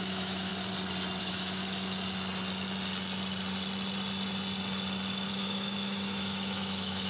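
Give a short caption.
CLAAS Crop Tiger tracked combine harvester running steadily as it cuts and threshes paddy: an even, unbroken diesel engine hum with machinery noise over it.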